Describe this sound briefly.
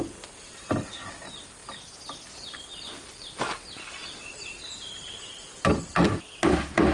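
Hammer driving nails into wooden roof planks.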